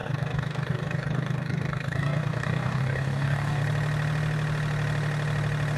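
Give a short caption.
John Deere 770's three-cylinder 1.4-litre Yanmar diesel starts instantly and settles into a steady idle.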